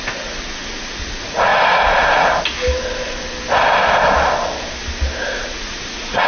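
A person breathing heavily, three long breaths about two seconds apart, over a steady low hum.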